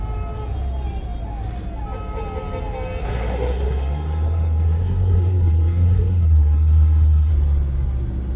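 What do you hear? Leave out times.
Rushing floodwater, a loud low rumble.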